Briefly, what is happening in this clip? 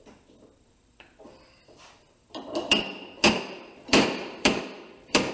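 Slide hammer dent puller pulling on a welded-on stud.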